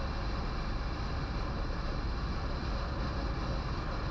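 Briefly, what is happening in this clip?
Touring motorcycle riding at a steady road speed: a constant rush of wind on the microphone with the engine running underneath.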